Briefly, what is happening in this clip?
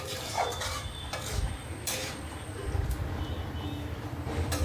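A spatula stirring and scraping curry in a metal kadhai.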